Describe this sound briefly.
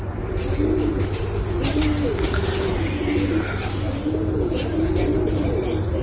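Pigeons cooing over and over, low and repetitive, over a steady high-pitched insect drone.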